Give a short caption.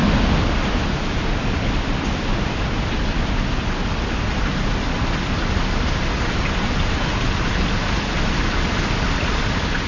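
Steady rush of creek water over rocks, an even hiss with no distinct events.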